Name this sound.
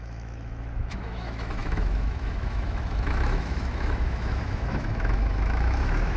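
tractor engine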